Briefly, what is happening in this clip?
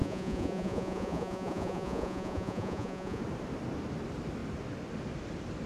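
Ocean surf.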